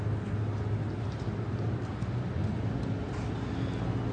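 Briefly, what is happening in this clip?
Urban traffic: a steady low rumble of passing vehicles.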